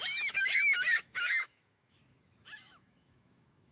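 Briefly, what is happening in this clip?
Gulls and Canada geese calling.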